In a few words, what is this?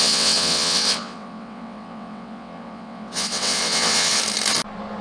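MIG welder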